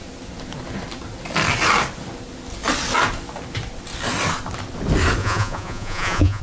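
Trading cards and their plastic holders being handled: several brief rustling, sliding sounds, with a sharp click about six seconds in.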